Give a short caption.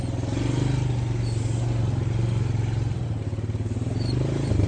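Four-wheeler (ATV) engine running as it rides a bumpy trail, its pitch rising and falling with the throttle, with a few knocks from the bumps.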